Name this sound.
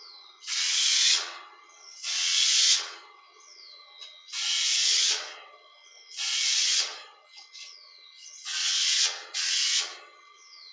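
spray gun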